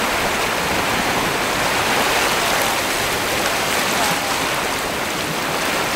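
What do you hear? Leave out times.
Steady rush and splash of choppy sea water and boat wash as motor yachts push through the waves, with wind on the microphone.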